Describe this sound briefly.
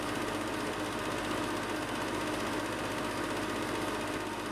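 Home-movie film projector running, a steady mechanical whir with a constant hum.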